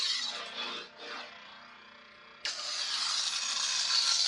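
Proffieboard lightsaber playing its sound font through a small hilt speaker: a loud hissing, unstable blade noise that sinks to a quieter low hum about one and a half seconds in, then comes back suddenly about two and a half seconds in.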